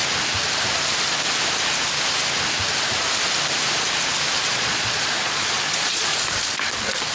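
A steady, even hiss. About five and a half seconds in come sharp rustles and snaps of tall grass and brush as someone pushes through it.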